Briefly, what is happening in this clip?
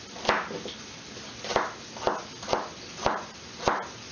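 Rump roast searing in a hot skillet, a steady sizzle, with a kitchen knife chopping celery on a cutting board.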